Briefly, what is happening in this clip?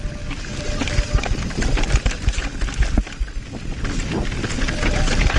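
Downhill mountain bike riding fast over a rocky dirt trail: tyres crunching over stones and the bike rattling and knocking over bumps, with wind rushing over the helmet-camera microphone.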